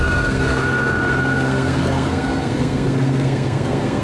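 Boat motor running steadily: a low, even drone with a thin high whine over it that fades out about halfway through.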